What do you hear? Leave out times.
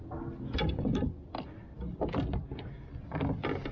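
Bowfishing line and gear being handled by hand on a plastic kayak deck: four short bursts of clicks, knocks and rustling.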